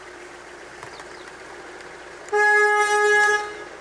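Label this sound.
boat horn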